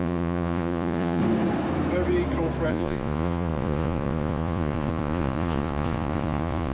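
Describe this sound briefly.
Gardner diesel engine of a Bristol VR double-decker bus running under way, heard from inside the passenger saloon.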